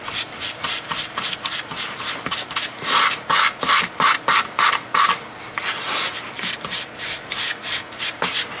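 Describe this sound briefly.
Plastic spoon stirring and scraping crumbly pretzel dough in a small plastic bowl.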